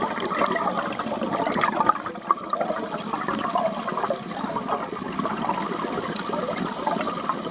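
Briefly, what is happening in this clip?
Scuba regulator exhaust bubbles underwater, a long bubbling rush as a diver breathes out.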